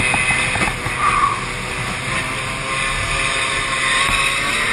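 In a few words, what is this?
jet ski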